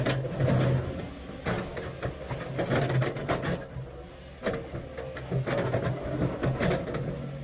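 Komatsu PC500LC excavator's diesel engine running under load while the bucket digs, scraping and clattering against rock and stones with many irregular knocks.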